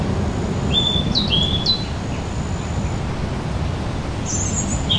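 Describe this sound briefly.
Outdoor ambience.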